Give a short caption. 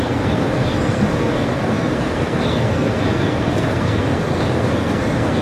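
A steady low rumble, with a small bird's short, high chirps falling in pitch, repeated irregularly over it.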